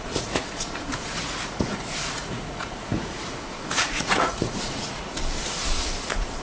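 Paper and book handling: a folded map and a role-playing rulebook being shuffled, folded and set down on a cloth-covered table, with soft rustles and scattered light clicks, the loudest a knock about four seconds in.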